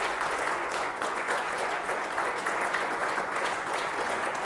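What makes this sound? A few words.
audience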